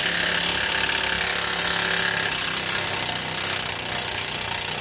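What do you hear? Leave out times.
A few light clicks and knocks.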